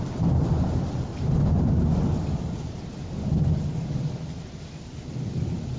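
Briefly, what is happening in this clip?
Thunder rumbling in several low swells that rise and fade, over the hiss of steady rain.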